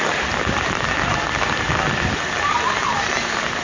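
Steady rain falling on the surface of standing floodwater: an even, dense hiss of countless small drop impacts.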